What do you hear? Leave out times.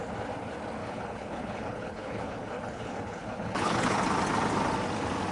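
Vintage bus engine running, heard from on board as a steady drone.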